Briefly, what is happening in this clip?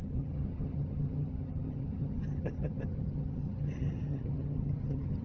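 Fishing boat's engine running steadily: a low rumble with a constant hum.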